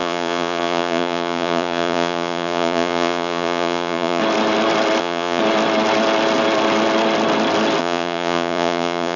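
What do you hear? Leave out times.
A 58 cc two-stroke brushcutter engine driving a motorized bicycle on the move, a loud steady buzz.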